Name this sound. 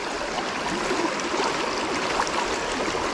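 stream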